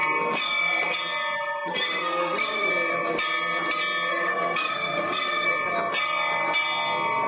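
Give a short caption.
Hanging metal temple gong struck again and again with a stick in a steady, even rhythm, its ringing carrying on between strokes.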